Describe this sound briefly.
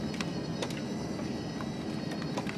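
Laboratory equipment ambience: irregular sharp clicks over a steady high-pitched whine.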